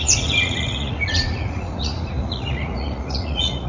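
Wild songbirds chirping, many short calls and brief trills overlapping one another, over low steady background noise.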